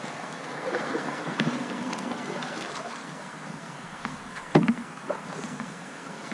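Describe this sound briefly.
Canoe being paddled: paddle strokes splashing and dripping in calm water.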